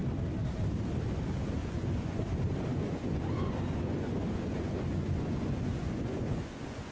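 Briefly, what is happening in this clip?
Waves breaking and washing up a sandy beach, with strong wind buffeting the microphone into a steady low rumble.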